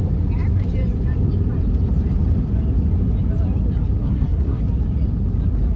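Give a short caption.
Airbus A319 cabin noise on final approach: a steady rumble of engines and airflow with a thin steady hum.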